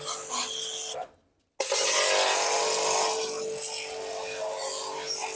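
Aimex DT-6502 electric pressure washer running with a steady hum while its water jet hisses against a motorcycle's frame and wheel. The sound cuts out for about half a second roughly a second in, then returns louder.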